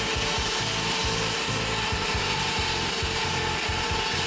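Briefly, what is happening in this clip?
Small electric winch motor running steadily under remote control: a constant whine over a rasping gear noise.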